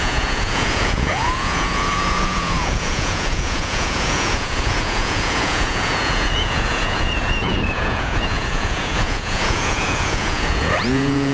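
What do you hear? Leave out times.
Wind rushing over the onboard camera of a flying model aircraft, with the thin high whine of its motor wandering up and down in pitch.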